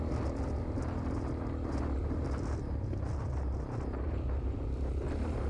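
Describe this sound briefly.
Off-road vehicle driving along a rough gravel track: a steady, loud low engine rumble, with scattered ticks and crackles from stones under the tyres.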